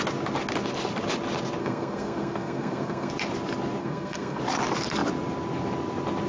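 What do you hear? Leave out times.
Paper being handled.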